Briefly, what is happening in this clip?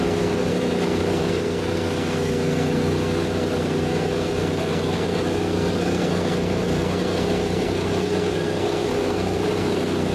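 Pickup truck engines running hard under load in a truck tug of war.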